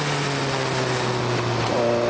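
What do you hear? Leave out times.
Lotus 61 single-seater racing car's engine heard onboard at speed, with wind noise.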